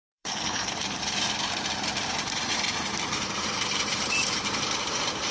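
Engines of a tracked rice combine harvester and a small tracked machine running steadily, a continuous hum that starts about half a second in.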